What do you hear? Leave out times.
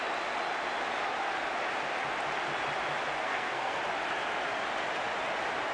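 Large football stadium crowd cheering a home goal, a steady, unbroken wash of noise.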